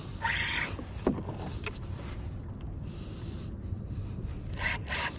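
Wind rumbling on the microphone of a kayak on open water, with a few short hissing bursts near the end.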